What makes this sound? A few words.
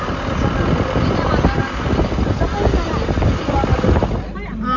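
vehicle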